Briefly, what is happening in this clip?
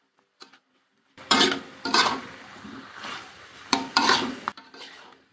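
Spatula scraping against a wok while tossing and turning stir-fried vegetables.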